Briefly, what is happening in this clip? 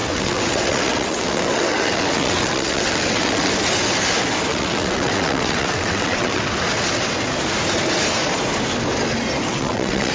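Double-stack intermodal freight train's loaded well cars rolling past close by: a loud, steady rattle of steel wheels on the rail, with clicks at intervals.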